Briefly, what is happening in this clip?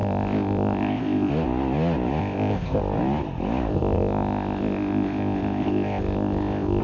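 Off-road dirt bike engine, ridden on a muddy course, revving up and down constantly as the throttle is worked.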